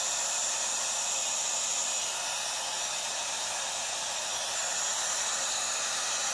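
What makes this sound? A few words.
heat gun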